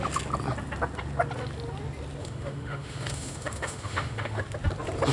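Japanese bantam chickens clucking while they feed, with many quick clicks of beaks pecking at scattered rice and grain.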